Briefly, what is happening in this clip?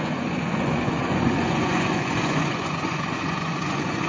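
JCB 3DX backhoe loader's diesel engine running steadily as the loader works.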